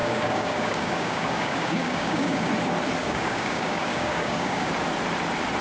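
Steady hiss of room noise, with faint, indistinct voices about two seconds in.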